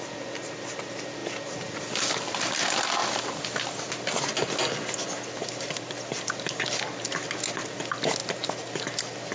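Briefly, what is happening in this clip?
Young West Highland White Terrier puppies suckling at their mother: faint wet smacking and clicking.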